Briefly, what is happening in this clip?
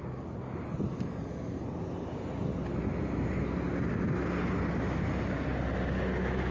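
Step-van ice cream truck driving toward the listener, its engine and road noise growing steadily louder as it draws close.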